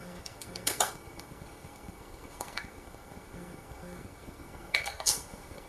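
A few light clicks from a detachable camera lens being handled and turned in the hands while it is checked for scratches: one about a second in and two close together near the end, over quiet room tone.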